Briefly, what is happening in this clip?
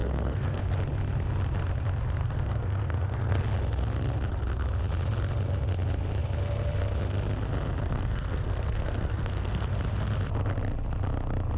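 Tecumseh 5 hp single-cylinder four-stroke go-kart engine running steadily on a test run of a newly fitted centrifugal clutch.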